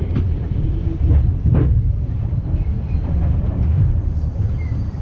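Passenger train running on the rails: a steady low rumble with a few sharp knocks from the wheels and carriages.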